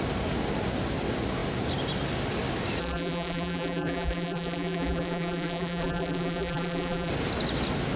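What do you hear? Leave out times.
Steady rumble of Class 73 electro-diesel locomotive 73101 running on its diesel engine as it draws slowly forward, towing steam locomotives.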